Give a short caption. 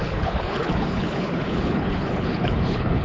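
Steady wind noise on the microphone over the wash of flowing river water.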